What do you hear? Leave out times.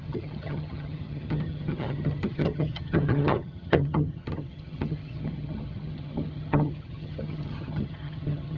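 Water slapping and splashing against the hull of a small outrigger boat, over a steady rush of wind and sea.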